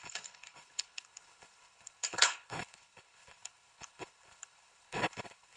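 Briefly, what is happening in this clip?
Small clicks and taps of a precision screwdriver and fingertips on the metal parts of an iPhone 6s display assembly's home-button bracket. A quick cluster of clicks comes first.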